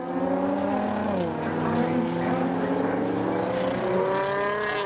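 Several Nissan GT-R engines running as a line of cars drives past on the circuit, with the pitch stepping down about one and a half seconds in and again near the end.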